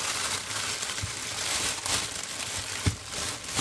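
Plastic mailer bag crinkling and tearing as it is pulled open by hand, with a few sharper crackles.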